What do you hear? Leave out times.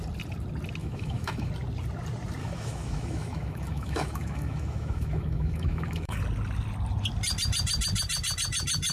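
Small waves lapping and trickling at a stony lakeshore over a steady low rumble.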